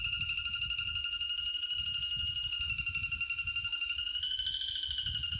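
A songbird from a masteran tutoring track singing one long, rapid, buzzy trill held at a steady high pitch, lifting slightly about four and a half seconds in.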